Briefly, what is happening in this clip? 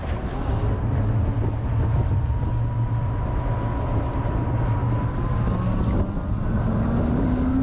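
Super Soco TC Max electric motorcycle on the move: steady wind and road noise.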